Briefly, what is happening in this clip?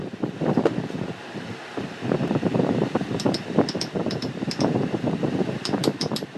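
Repeated short runs of rapid small metallic clicks from hand work on the parts of an electric water pump motor being reassembled. Under them is a constant rushing noise.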